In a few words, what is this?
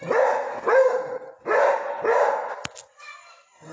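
dog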